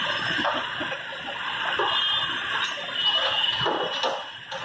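Backhoe loader's diesel engine running amid street noise, with several sharp knocks and clatters of debris and a faint high steady tone.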